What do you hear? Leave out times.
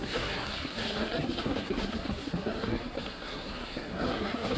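Electric mountain bike descending fast on a muddy dirt trail: wind buffeting the microphone over the rumble of the tyres, with a few sharp knocks from the bike over bumps.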